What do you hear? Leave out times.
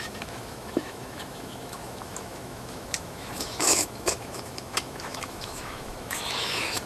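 Close-up eating: chewing and biting, with utensils scraping and clinking on a cast-iron cauldron-lid griddle in short irregular bursts over a steady background noise.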